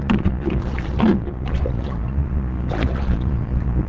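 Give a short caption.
Wind rumbling on the microphone aboard a kayak on open water, with a few short sharp knocks.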